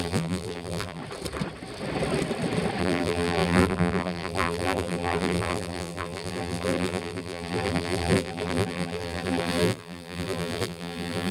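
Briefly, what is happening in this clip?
Wind buffeting a bicycle-mounted camera's microphone at race speed, with rolling road noise from the bike. The rumble swells and eases unevenly and dips briefly a few times.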